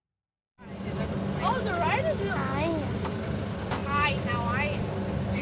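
After a second of silence, a vehicle engine starts up and runs steadily, with high, swooping voices calling over it.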